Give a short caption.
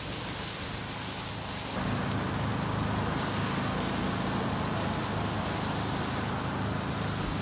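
Takoyaki batter sizzling steadily on a hot takoyaki griddle as it is poured over the octopus pieces.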